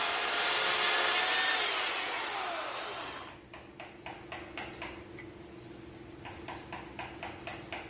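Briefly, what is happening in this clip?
Makita corded electric chainsaw cutting into a wood block at full speed, its motor whine falling in pitch each time the trigger is released.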